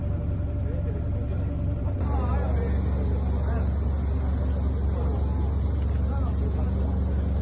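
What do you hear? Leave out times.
Steady, deep engine rumble of vehicles and heavy rescue machinery, with voices mixed in, over several clips cut together; the sound changes abruptly at each cut.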